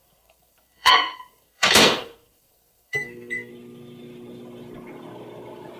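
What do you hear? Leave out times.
Over-the-range microwave oven: three loud clunks as its door is opened and shut.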